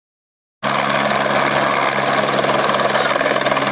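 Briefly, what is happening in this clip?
Small helicopter hovering low as it comes in to land, loud and close: steady engine hum under the fast, even beat of the rotor blades.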